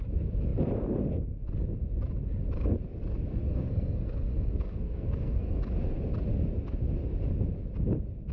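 Horse galloping on turf, its hoofbeats coming through as irregular dull thuds under heavy wind buffeting the rider-mounted camera's microphone.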